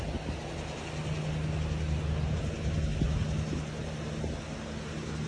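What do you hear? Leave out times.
A steady low engine hum under wind buffeting the microphone.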